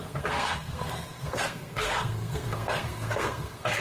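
Metal spoon scraping and stirring around a stainless steel pan of sugar melting into caramel, in short irregular strokes about every half second to a second.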